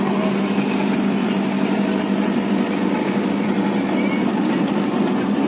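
Mahindra Arjun Novo 605 DI tractor's diesel engine running steadily under load as the tractor tills overgrown grassland, a constant unbroken drone.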